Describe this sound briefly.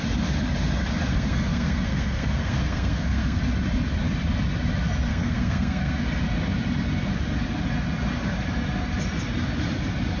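Freight train cars, autoracks among them, passing close by at speed: a loud, steady rumble of steel wheels running on the rails.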